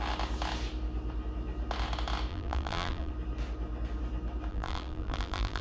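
A steady low hum runs underneath. Over it come soft scratchy rustles and a few light clicks from handling, in short spells about a second apart.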